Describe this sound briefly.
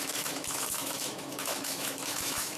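Foil wrapper of a Pokémon Sun & Moon Burning Shadows booster pack crinkling and tearing as it is ripped open by hand: a run of irregular crackles and rips.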